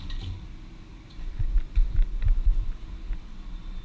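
A run of dull low thumps with faint clicks, about two a second, starting about one and a half seconds in: a person's footsteps and body movement on a tiled floor, picked up by a head-worn microphone.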